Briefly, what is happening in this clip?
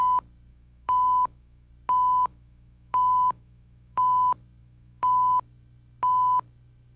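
Broadcast countdown leader beeps.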